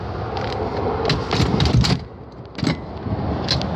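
Second-row seat of a Chevrolet Tahoe being folded and tumbled forward: a run of latch clicks and rattles, with a heavy thump about two seconds in, then a couple of single clicks.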